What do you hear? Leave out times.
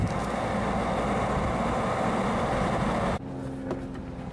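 Newly fitted heater blower fan of a Seat Ibiza 6J running as a test.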